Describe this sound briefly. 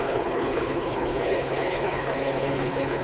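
Steady mechanical hum of a machine running at an even speed: a few unchanging low tones over a hiss of street noise.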